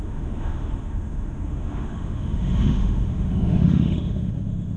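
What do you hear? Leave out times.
Car engine and tyre noise heard from inside the cabin while driving slowly on a winding mountain road.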